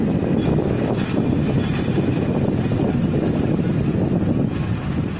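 Steady rumble of a moving vehicle on the road: engine and road noise with no let-up.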